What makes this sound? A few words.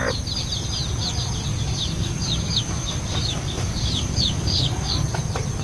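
chick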